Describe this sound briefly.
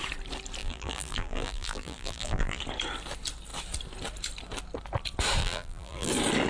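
Close-miked slurping of wide noodles in black bean sauce.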